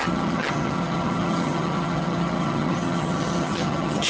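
Radio receiver static: a steady hiss with a low hum, cut by a short loud burst at the start and two brief clicks.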